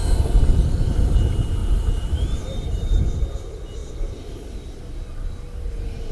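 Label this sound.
ducted fan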